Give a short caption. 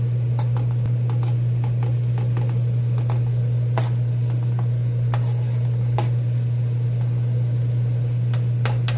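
A metal spoon stirring and scraping dried anchovies and green chili peppers in a nonstick frying pan, with sizzling and many scattered sharp clicks of the spoon on the pan. Under it runs a steady low hum, the loudest sound throughout.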